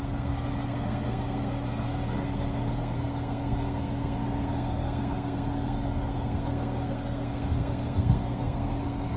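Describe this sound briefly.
RA2 diesel railcar's engine idling at a standstill: a steady low hum with a constant pitch.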